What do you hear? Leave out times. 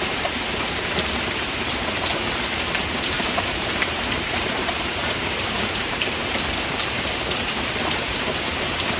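Steady heavy rain: a dense, even hiss with many separate drop impacts ticking through it.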